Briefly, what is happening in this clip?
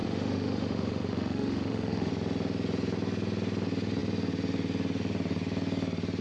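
2023 Kawasaki KLX230SM's air-cooled single-cylinder engine idling loudly through a newly fitted Norifumi Trex SS aftermarket exhaust, shortly after a cold start.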